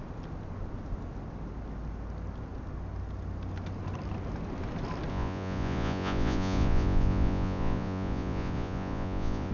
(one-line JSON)
{"title": "lancken-granitz: holunderbaum - the city, the country & me: elder tree", "date": "2013-03-08 17:52:00", "description": "same tree next day\nthe city, the country & me: march 8, 2013", "latitude": "54.36", "longitude": "13.65", "altitude": "3", "timezone": "Europe/Berlin"}